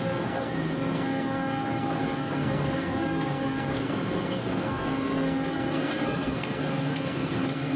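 Sugar cane mill machinery running: a loud, steady industrial rumble with a constant hum of several held tones. About two-thirds of the way through, a brighter hiss and faint clicking or rattling come in.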